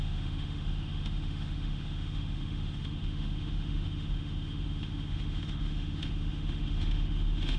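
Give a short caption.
Touring motorcycle engine running steadily while riding along the road, heard from the rider's seat as a low drone.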